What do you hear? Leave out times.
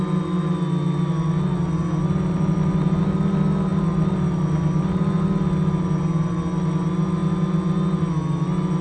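Gaui 330X-S electric quadcopter's motors and propellers running, heard from a camera mounted on the craft itself: a loud, steady whine of several pitches that waver slightly as the motors change speed, over a fast propeller buzz.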